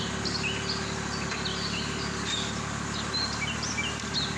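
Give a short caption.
Small birds chirping and twittering in quick, repeated notes over the steady drone of a tractor engine.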